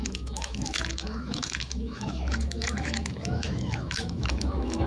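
A small wrapped sweet being unwrapped by hand: scattered crinkles and small clicks of the wrapper, a few sharper ones about a second in and again near four seconds, as it goes into the mouth.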